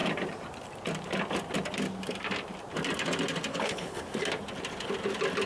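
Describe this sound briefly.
A few knocks and clatters of gear being handled.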